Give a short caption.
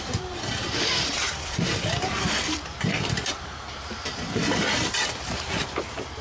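Shovels scraping into loose soil and dropping it into a grave.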